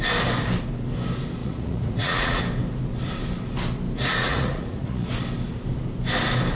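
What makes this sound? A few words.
breathing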